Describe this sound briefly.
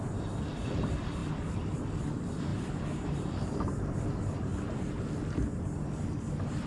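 Steady low rumble of wind on the microphone, with water lapping at the plastic hull of a small jon boat and a few faint clicks.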